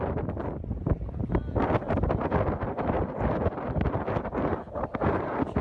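Wind buffeting the microphone: a loud, continuous rushing rumble with gusty crackles throughout.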